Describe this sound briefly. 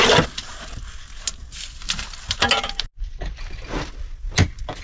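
Digging in stony ground.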